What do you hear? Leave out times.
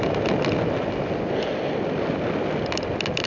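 Wind and tyre-on-asphalt noise from a camera riding on a moving bicycle, with scattered sharp clicks and rattles from the bike and mount.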